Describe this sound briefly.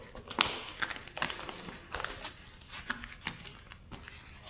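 Leather boxing gloves being handled and their velcro wrist straps pressed shut: a string of short, irregular rustles, scrapes and crackles.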